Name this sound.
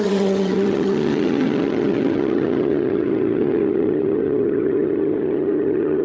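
race car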